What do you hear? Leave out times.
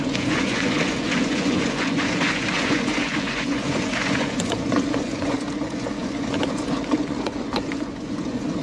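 Mountain bike ridden along a trail: steady rumble of knobbly tyres rolling over dirt, with chain and frame rattle and wind on the microphone.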